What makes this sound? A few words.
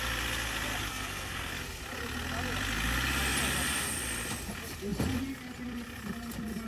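jeep engine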